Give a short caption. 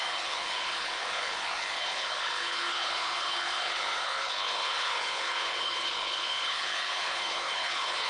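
Electric sheep shears running steadily as they cut through a sheep's thick fleece, a constant motor buzz with no break.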